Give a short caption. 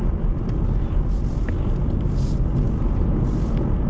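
Steady low rumble of a car driving, road and engine noise, with faint scattered ticks throughout.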